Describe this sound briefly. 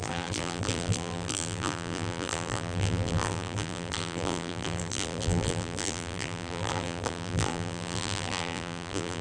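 Chopsticks clicking and scraping against a stainless steel pot while pressing down fish and bulbs in water.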